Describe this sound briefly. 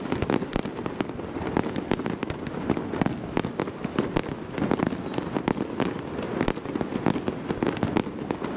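Fireworks display: aerial shells bursting in a rapid, unbroken barrage of bangs and crackles, many blasts overlapping.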